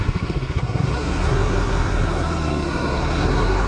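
Suzuki GSX-R150's single-cylinder four-stroke engine running at low revs with a pulsing beat, then pulling away about a second in, its pitch rising, dipping once and climbing again.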